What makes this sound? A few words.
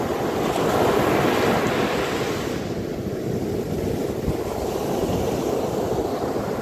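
ocean waves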